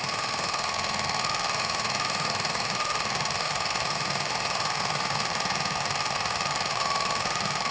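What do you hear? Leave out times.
A small mechanism running with a rapid, even mechanical clicking and a faint steady whine, unchanging throughout.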